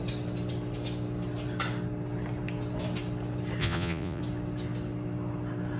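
Light clicks and taps from handling a makeup tube and its applicator wand, the sharpest about four seconds in, over a steady low hum.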